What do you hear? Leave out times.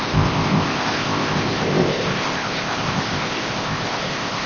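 Waterfall inside a limestone cave: water falling down the rock wall with a steady rushing noise.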